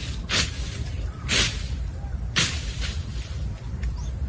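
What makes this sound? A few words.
tool strike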